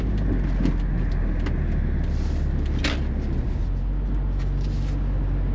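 BMW E46 M3's S54 inline-six running as the car is driven slowly, heard from inside the cabin as a steady low drone, with a short click about three seconds in.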